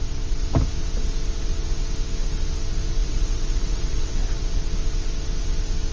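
Steady electrical hum and hiss from the recording setup, with a short click right at the start and another about half a second in, as the login is submitted.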